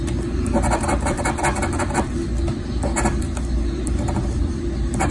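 A metal blade scraping the latex coating off a scratch-off lottery ticket in quick, short, repeated strokes.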